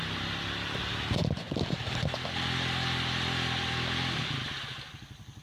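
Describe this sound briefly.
Honda Rancher 350 ATV's single-cylinder engine revving hard and dropping back toward idle again and again as the stuck quad tries to pull free of the mud and water. Sharp clattering knocks come a few times.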